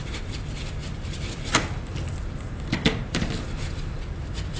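A few sharp clicks and taps from handling paint tubes at the palette, three of them louder, over a steady low hum.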